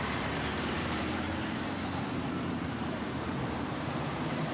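Large motorcycle engines running together, a steady, dense din with a low rumble.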